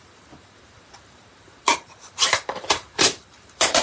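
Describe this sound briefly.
Plastic ink pad cases being closed and set down, with clear acrylic stamp blocks clacking on the desk: an irregular string of short clicks and knocks.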